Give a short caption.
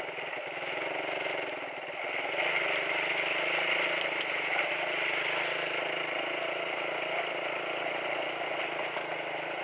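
Suzuki motorcycle engine running steadily as the bike is ridden over a rocky, puddled dirt track.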